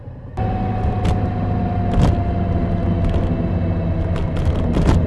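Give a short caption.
Motorcycle engines idling at a standstill.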